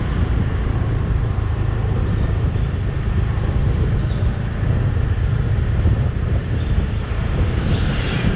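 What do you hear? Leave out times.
Steady low rumble of engine and tyre noise from a vehicle driving along a street.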